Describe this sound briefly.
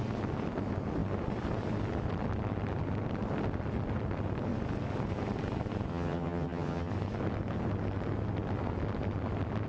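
DJI Phantom 2 quadcopter's motors and propellers humming steadily at one low pitch, picked up by the GoPro mounted on the drone, with wind buffeting the microphone.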